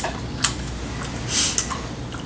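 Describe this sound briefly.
Irregular clinks and taps of a spoon and chopsticks against ceramic bowls and plates while eating, with a few brief mouth sounds of eating between them.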